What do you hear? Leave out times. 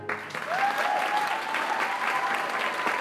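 Theatre audience applauding as the orchestra's last chord cuts off.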